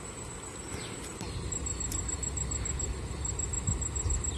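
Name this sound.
insect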